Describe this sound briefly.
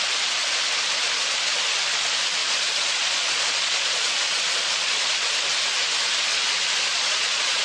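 Small mountain stream rushing and splashing down rocky cascades.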